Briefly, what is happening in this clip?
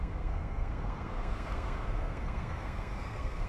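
Riding a motorcycle.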